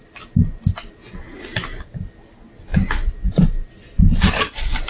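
Trading cards being handled and set down on a stack on a tabletop: scattered light taps and clicks, with short rustles near the end.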